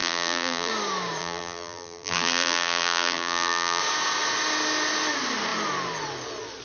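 Magic Bullet Express blender motor and cross blade spinning freely in an empty cup, run twice: each time it whirs at speed, then winds down with a falling whine as the press is released. The second run starts about two seconds in.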